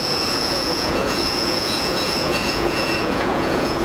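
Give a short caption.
Light rail train running on curved track, its wheels squealing in a high thin tone that comes and goes over the steady running rumble of the car.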